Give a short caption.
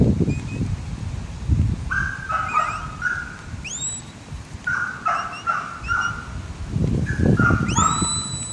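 Shepherd's whistle giving commands to a working sheepdog.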